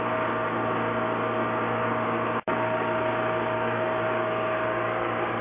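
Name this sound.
spray gun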